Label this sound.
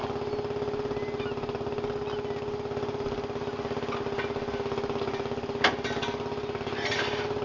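boat engine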